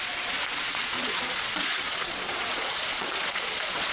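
Pork offal sizzling on a large flat iron griddle: a steady hiss with scattered sharp taps and clicks of utensils and knife.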